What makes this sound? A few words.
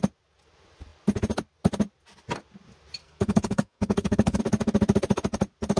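cloth on rubber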